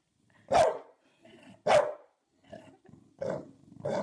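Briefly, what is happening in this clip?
English bulldog barking at its own reflection in a mirror.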